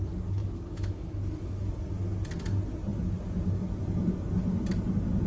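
Low, steady hum that grows a little stronger about halfway through, with a few faint, sharp clicks about two seconds apart.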